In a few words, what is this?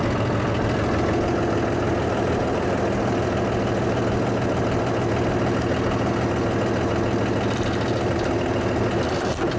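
engine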